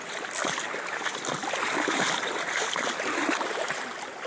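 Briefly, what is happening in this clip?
River water rushing and sloshing, broken by many short, irregular splashes.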